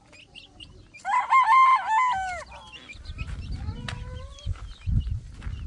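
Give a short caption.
Domestic chickens: a hen clucking and chicks peeping softly.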